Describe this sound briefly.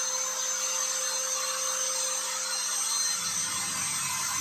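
CNC router's compact trim-router spindle running at high speed and cutting foam board, a steady high whine.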